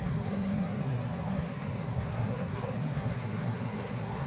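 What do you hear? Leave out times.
Steady rumble and hum of a New York City subway train at an underground platform, growing slowly louder.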